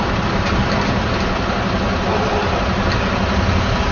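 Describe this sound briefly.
A Ganz articulated tram hauling a coupled Combino NF12B tram, rolling slowly on rails.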